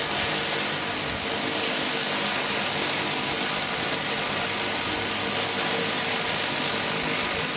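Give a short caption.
High-pressure washer running with a Kärcher FR 50 rotary surface cleaner: the hiss of its spinning water jets striking the paving under the hood, over the steady hum of the washer's motor and pump.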